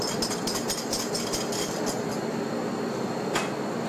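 A quick run of light clinks against a stainless steel mixing bowl as egg yolks are emptied into it from a porcelain bowl, then one sharper clink about three and a half seconds in. A steady background hum runs underneath.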